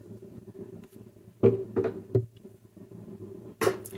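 Mostly quiet, with three faint short knocks about halfway through and one more near the end: handling noise from the camera moving inside an acoustic guitar's hollow body.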